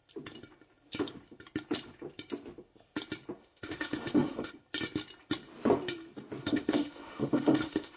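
Popcorn kernels popping in a pot under a glass lid: a run of irregular sharp pops and clinks against the lid and pot, sparse at first and coming thick and fast from about a second in.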